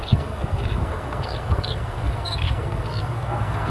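A small bird calling faintly with short, high notes that fall in pitch, about eight of them at uneven intervals, over a steady low outdoor rumble with a click about a third of a second in.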